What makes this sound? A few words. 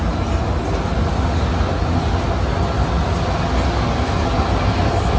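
metro train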